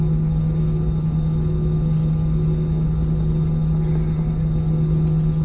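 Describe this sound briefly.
Airbus A320 cabin drone while taxiing with the engines at idle: a steady low hum over rumble.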